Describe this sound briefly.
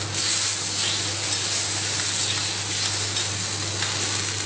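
Salmon fillet searing on a flat steel teppanyaki griddle.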